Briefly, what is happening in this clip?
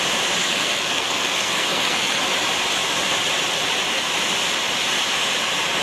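Steady rushing hiss of jet engines idling on the taxiway, with a faint high whine on top.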